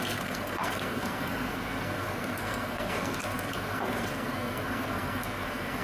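Plastic spatula stirring chunks of vegetables in water in a pot: liquid sloshing, with a sharp knock of the spatula against the pot about half a second in and a lighter one around three and a half seconds in, over a steady hiss.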